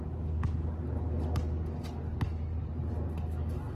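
A basketball dribbled on an outdoor hard court: three separate bounces, roughly a second apart, over a steady low hum.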